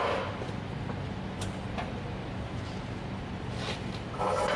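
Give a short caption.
Two brief scraping, rustling handling noises from a welder getting ready.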